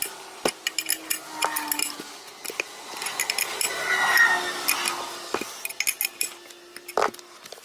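Wrench turning the nut of a crankshaft installer tool, pulling the crankshaft into the engine case: irregular metallic clicks and clinks with faint ringing.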